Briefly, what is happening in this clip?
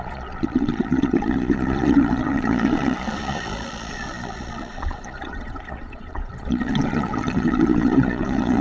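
Scuba diver breathing underwater through a regulator: a hissing inhalation.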